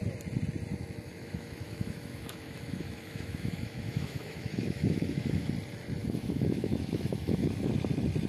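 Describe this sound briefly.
Wind buffeting the microphone.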